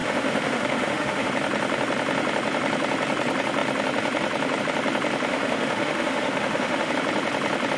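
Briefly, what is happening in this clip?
BMW M62B44TU 4.4-litre V8 idling warm, heard close over the engine bay. It has a steady tapping that the owner puts down to the VANOS units on both banks, plus a ticking from the left bank that he takes for a lifter.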